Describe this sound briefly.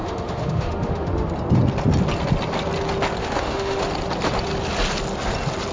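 Bicycle ridden over a rough, dry dirt track: a steady run of rapid ticking and rattling from the bike and its load.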